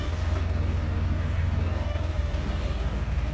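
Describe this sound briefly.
UTB U445 tractor's diesel engine running steadily, heard from inside the cab, with a deep low rumble.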